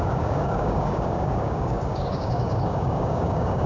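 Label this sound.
songbird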